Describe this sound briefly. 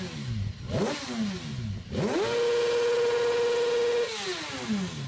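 A motorcycle engine being revved while the bike stands still: a few quick throttle blips, each rising sharply and dying away.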